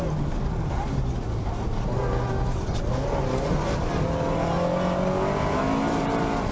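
Rally car engine heard from inside the cabin, running hard at speed, its pitch rising and falling as the driver works through the gears.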